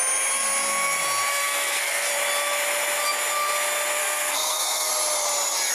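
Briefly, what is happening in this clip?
Trim router running with a steady high whine as it cuts a shallow hinge mortise in the box's timber edge.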